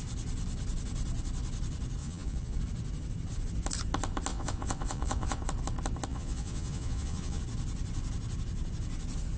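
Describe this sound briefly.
Colored pencil working on paper: scattered light scratches and a few sharp taps.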